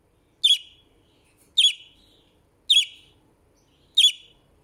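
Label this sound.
budgie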